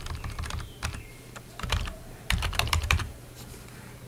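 Computer keyboard keys pressed in several quick runs of faint clicks, as text is deleted and retyped, with the last run ending a little after three seconds in.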